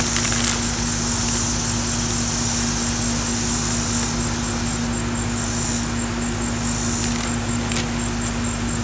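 Steady insect chirping, crickets or similar, over a constant low hum.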